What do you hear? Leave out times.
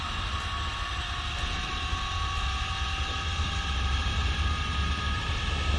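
Zipline trolley running along the steel cable with a steady whine, over wind rushing and rumbling on the microphone.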